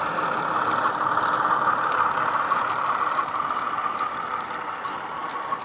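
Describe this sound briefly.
Class 31 diesel engine sound (English Electric engine) from a LokSound DCC sound decoder, played through the small EM1 speaker inside a Hornby model locomotive hauling wagons.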